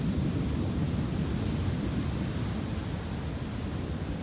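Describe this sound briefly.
Ocean surf breaking on a beach of black lava stones.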